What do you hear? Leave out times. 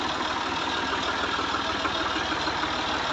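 Massey Ferguson 260 SE Turbo tractor's diesel engine running steadily at low speed.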